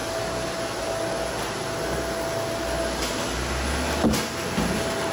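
Shark Apex vacuum cleaner running steadily, with a sharp knock about four seconds in and a smaller one shortly after.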